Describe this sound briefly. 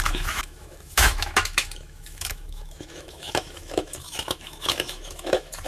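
Close-miked crunching and crackling of ice, powdery frost and small ice cubes, with fingers scraping through the frost in a plastic tub. Dense crackle throughout.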